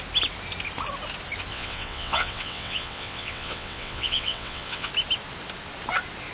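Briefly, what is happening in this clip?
Ducklings peeping in short high notes as they feed, with frequent small clicks of their bills pecking at crumbled feed on a plate.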